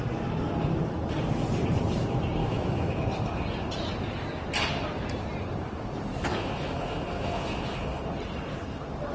Selhurst Park - Crystal Palace FC - Crystal Palace Vs Man City crowd
Recorded at an English Premier League match between Crystal Palace and Man City. with 26,000 fans at Selhurst Park, the recording starts with a minutes silence in remembrance of local community members killed in a tram crash the week before. The recording then captures the atmosphere within Selhurst Park at various stages of the game. The ground is known in the EPL as being one of the most atmospheric, despite the limited capacity of only around 26,000. For the record Palace lost 2-1 with both Man City goals scored by Yaya Toure, in his first game back after being dropped by Pep Guardiola for comments from his agent several months beforehand.
London, UK